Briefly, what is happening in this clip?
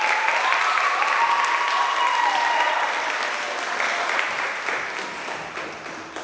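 Audience applauding and cheering, with a few whoops.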